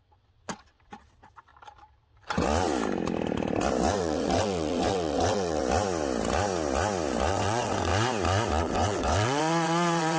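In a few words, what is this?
chainsaw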